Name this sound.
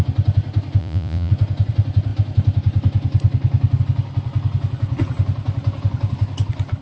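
motorcycle engine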